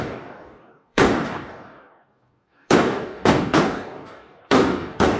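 Firecrackers exploding in a quick, irregular series: about seven sharp, loud bangs and one fainter one, coming closer together after the first few. Each bang trails off over about a second as it echoes between the buildings.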